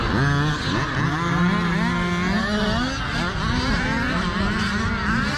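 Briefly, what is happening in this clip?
Several large-scale RC cars' small two-stroke engines racing together, each revving up and falling off repeatedly so the pitches keep rising and falling over one another.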